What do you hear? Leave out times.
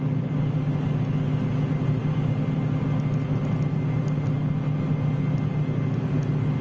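Combine harvester cutting wheat, heard from inside its cab.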